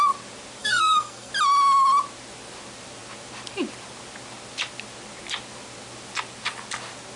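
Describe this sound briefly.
Papillon dog squeaking: short, high-pitched whines, each dipping in pitch as it starts, in two runs of several squeaks each, an attention-seeking cry.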